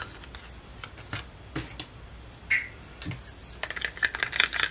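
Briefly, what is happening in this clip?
Wooden craft stick stirring acrylic pouring paint in a plastic cup, scraping quickly against the cup in two spells, with a few light clicks and taps between.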